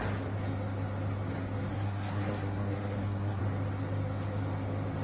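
ED9M AC electric multiple unit running at speed, heard from inside the carriage: a steady low hum over even running noise.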